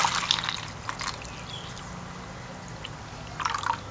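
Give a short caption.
White vinegar poured from a plastic bottle into a plastic tub over a tarnished kerosene stove fuel tank, splashing and trickling unevenly.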